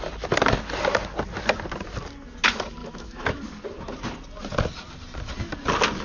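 A cardboard Rotadent toothbrush box and its plastic bag being handled and turned over: irregular rustles and small knocks, one after another.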